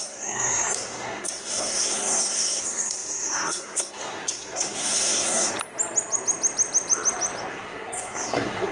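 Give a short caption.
Common marmoset calling: a string of very high-pitched calls, with short sharp chirps, brief whistles that slide up or down, and several rapid trills of quick repeated notes.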